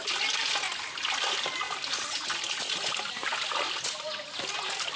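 Water splashing irregularly, with many short sharp splashes, as live fish thrash in a gathered fishing net in shallow pond water and are grabbed out by hand.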